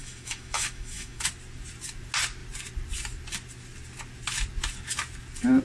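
An angel oracle card deck being shuffled and handled by hand: a run of light, irregular card clicks and snaps, one sharper snap about two seconds in.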